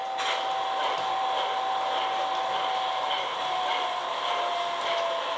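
LGB G-scale model locomotive running along the track with the tank wagons, its motor and gears giving a steady whine over a light regular clicking from the wheels. The whine drops slightly in pitch and stops about four and a half seconds in.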